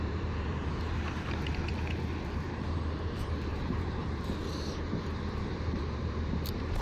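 Steady low rumble of water pouring through the dam's open spillway gates, with one sharp click about six and a half seconds in.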